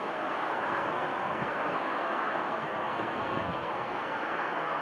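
Boeing 747-8 freighter's four GEnx jet engines, a steady rushing roar as the aircraft rolls down the runway after touchdown.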